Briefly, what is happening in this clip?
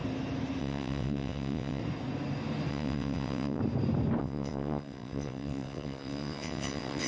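Two coupled ScotRail Class 334 electric multiple units pulling away and running past, a steady rumble of wheels on rail.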